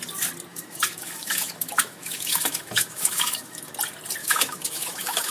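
Water splashing and dripping in a basin: irregular sharp splashes and drips, a few a second.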